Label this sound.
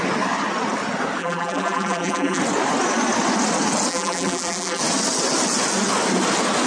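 road traffic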